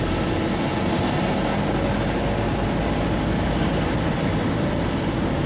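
A car driving, with its steady engine and tyre noise on the road.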